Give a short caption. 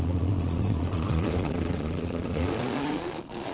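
A Dodge Challenger drag car's engine at the starting line: a loud steady low drone.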